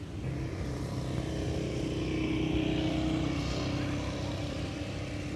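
A motor scooter's engine passing by, growing louder to a peak about halfway through and then fading.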